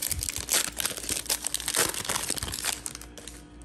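Foil wrapper of a Panini Prizm soccer card pack being torn open and crinkled in the hands, a dense crackling that is loudest about one and two seconds in and dies down after about three seconds.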